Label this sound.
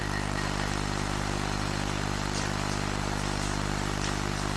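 hum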